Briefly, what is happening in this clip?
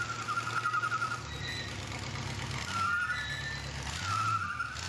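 Demolition derby car engine running.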